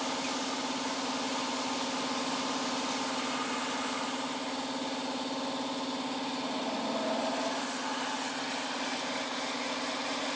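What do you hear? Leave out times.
CTP (computer-to-plate) plate-making machine running as it feeds a printing plate through its rollers: a steady mechanical hum with a constant low tone and hiss.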